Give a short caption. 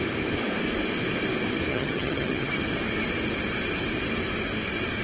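Long freight train of Innofreight container wagons rolling past at steady speed: a continuous rumble of wheels on rail with a faint, constant high ringing over it.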